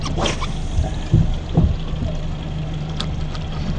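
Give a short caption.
Suzuki 90 outboard motor idling with a steady low hum, water moving around the hull.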